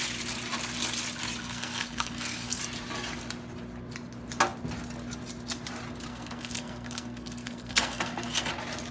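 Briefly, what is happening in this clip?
Aluminium foil being peeled off a metal baking sheet and crumpled into a ball by hand.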